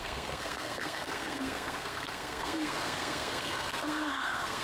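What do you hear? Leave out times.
A stream running steadily, with about half a dozen short low hums of a voice and faint small clicks from roasted bird being torn and chewed.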